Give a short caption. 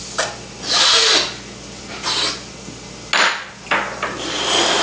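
A person smoking from a handheld pipe: a quiet draw.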